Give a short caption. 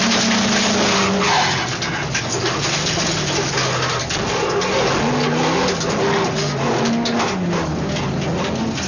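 Rear-wheel-drive Opel Kadett race car's engine, heard from inside the cabin, revving up and down over and over as the throttle opens and closes. Its tyres make a constant rushing noise on the loose dirt track.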